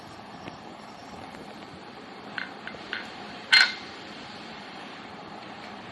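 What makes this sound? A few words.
room noise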